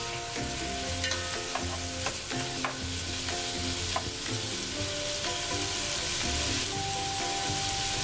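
Diced potatoes, carrots and sliced hotdogs frying and sizzling in a pot while a plastic spatula stirs them. The spatula knocks against the pot a few times in the first half, and the stirring stops near the end.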